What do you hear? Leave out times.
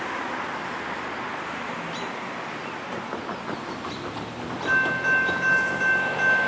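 Approaching freight train led by an EMD SD60 diesel locomotive.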